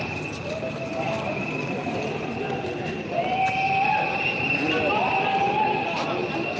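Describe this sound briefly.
Voices of a street crowd talking and calling out over one another.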